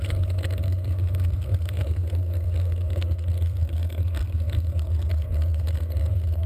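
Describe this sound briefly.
Steady low rumble of wind and road noise on a handlebar-mounted GoPro as the bicycle rides along a wet road at speed.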